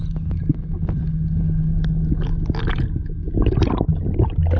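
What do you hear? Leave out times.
Seawater sloshing and gurgling around an action camera at the surface and just below it, with irregular splashes and bubbling over a steady low rumble.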